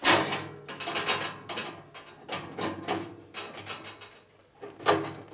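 Irregular clusters of sharp metal clicks and rattles as a bandsaw blade is worked through the blade guides and table slot of a 1960s Boice-Crane 14-inch bandsaw, the blade catching on the parts around it. The loudest clatter comes just after the start.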